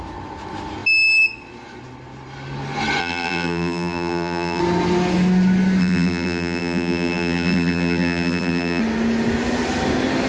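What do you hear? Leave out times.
Old electric multiple unit running, the whine of its traction motors rising slowly and steadily in pitch as it gathers speed.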